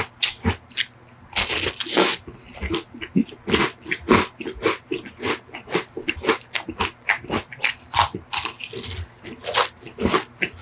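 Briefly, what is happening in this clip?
Close-miked chewing of a crisp sugar cone.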